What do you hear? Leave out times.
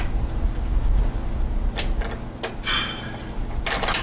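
Scattered small clicks and rattles of a scoped bolt-action rifle being handled and readied at a shooting bench.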